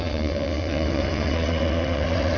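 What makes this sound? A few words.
engine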